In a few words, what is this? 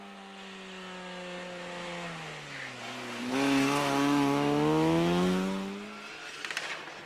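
rally car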